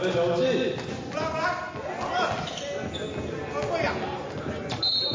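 A basketball bouncing on the gym floor at irregular intervals, with voices of players and onlookers calling out and echoing in a large hall.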